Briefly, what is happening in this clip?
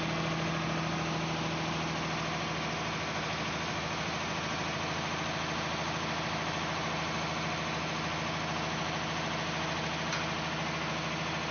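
Sonalika DI 750 tractor's diesel engine running steadily at a constant speed while it powers the hydraulic tipper raising the sand-loaded trolley.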